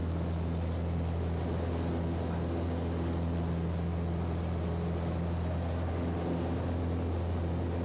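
Citabria's engine and propeller running at steady power, a loud, even drone with a deep hum, heard from inside the cockpit.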